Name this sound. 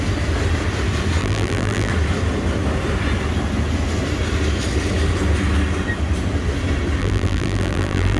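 freight train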